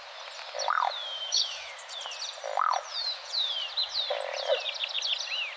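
Croaking ground dove (Columbina cruziana) calling: four short, low croaks about two seconds apart, each rising then falling, with high thin falling whistles of other small birds behind them.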